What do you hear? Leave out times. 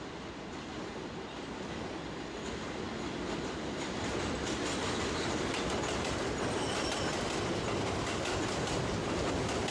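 A New York City Subway 1 train of R62A cars pulling into an elevated station.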